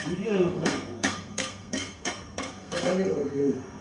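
Long-handled digging tool striking into earth in a steady run of about seven sharp blows, roughly three a second, heard through the screening room's speakers. Men's voices come just before the blows and again near the end.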